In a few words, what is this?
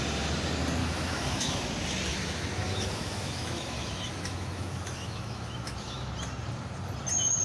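tram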